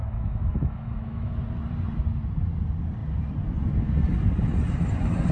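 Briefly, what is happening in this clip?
A comp safari off-road buggy's engine running hard as it drives toward the listener at speed, growing steadily louder.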